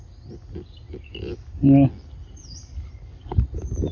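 A single short, low 'mm' voice sound about two seconds in, the loudest thing here, amid faint taps and two brief bird chirps.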